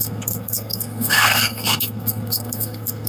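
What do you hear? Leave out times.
A fork mashing whole peeled canned tomatoes in a stainless steel skillet.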